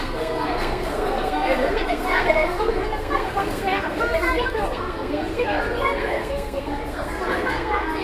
Cochin, Santa Cruz Basilica, Silence please